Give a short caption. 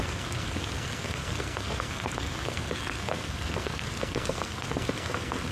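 Steady rain falling, an even hiss with scattered sharp ticks of single drops striking close by.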